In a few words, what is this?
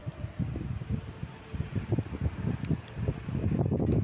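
microphone wind noise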